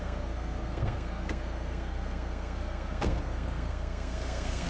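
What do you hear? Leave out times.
A car engine idling with a steady low hum.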